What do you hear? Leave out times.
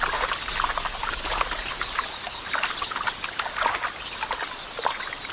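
Water splashing again and again as helmeted terrapins grab at drinking birds, over the constant high chittering of a flock of red-billed queleas.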